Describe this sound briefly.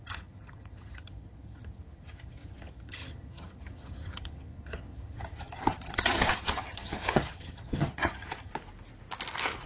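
Plastic wrapping and foil trading card packs crinkling and tearing as a sealed card box is opened and its packs are handled.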